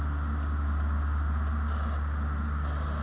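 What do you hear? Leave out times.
Steady machinery hum with a low drone and a hiss on top, inside a ship's steel cargo hold.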